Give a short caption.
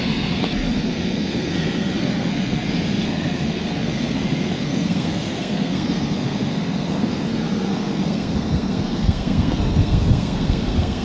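Steady wash of ocean surf.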